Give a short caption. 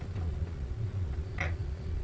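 Light, scattered clicks and taps of small wires, a connector and a soldering iron being handled during bench soldering.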